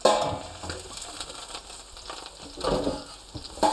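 Metal tongs knocking against a stainless steel roasting pan as lamb shanks are set into it. A sharp clank about a third of half a second in rings briefly, and lighter knocks follow near the end.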